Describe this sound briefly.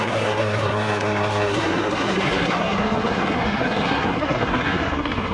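Eurocopter AS532UL Cougar (Super Puma) military transport helicopter flying close by: a loud steady drone of its rotors and turboshaft engines.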